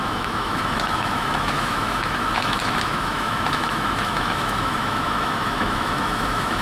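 Steady sizzle and hiss of onions and spices frying in butter in a steel pot on a gas stove, with a few light clicks over it.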